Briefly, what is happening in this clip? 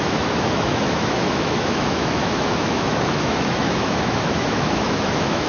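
River current rushing over rocks: a steady, even wash of moving water.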